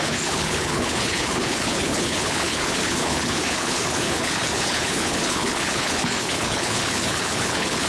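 Steady rushing clatter of loose coal moving along a conveyor in an underground coal mine.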